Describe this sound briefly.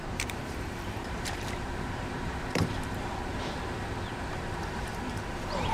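Steady low wind and water noise on an open boat.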